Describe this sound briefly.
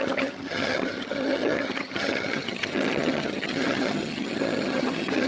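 Mountain bike rolling fast along a dirt singletrack: steady tyre noise on the dirt, broken by frequent short rattles and knocks from the bike over the bumpy trail.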